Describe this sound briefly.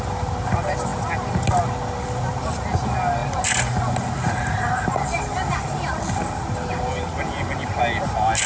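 Scattered sharp knocks of a cricket ball in a wicketkeeping drill: the ball struck off a rebound net and taken in the keeper's gloves.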